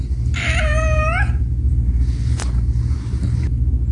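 Persian cat in labor giving one drawn-out meow, just under a second long, rising in pitch at the end, followed a second later by a single sharp click, over a steady low hum.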